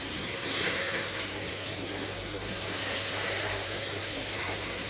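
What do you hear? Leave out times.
Sensor-activated electric hand dryer running.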